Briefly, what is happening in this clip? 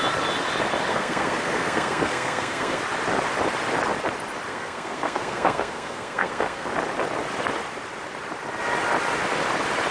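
Wind rushing over the microphone of a camera riding on a moving motorbike, over the steady noise of city traffic.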